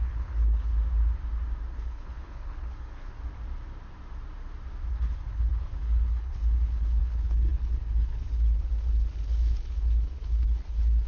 while windows are open, Maribor, Slovenia - bamboos, curtain, paper
bamboos, curtain and japanese paper, moved by wind, night traffic ambiance, passersby